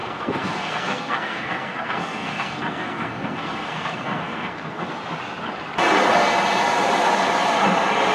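Steam locomotive moving slowly tender-first, its wheels clicking over rail joints while steam hisses from around its cylinders. About five and a half seconds in, the sound cuts abruptly to a louder, steady hiss of steam from a Stanier 8F locomotive close by.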